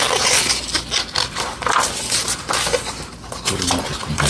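Paper being handled, likely pages of a book being turned: irregular rustling and scraping, with a sharper crackle about two seconds in.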